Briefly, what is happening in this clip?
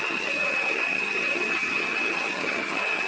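Electric stand mixer's motor and wire whisk in a stainless steel bowl, whipping a cream and yogurt mixture.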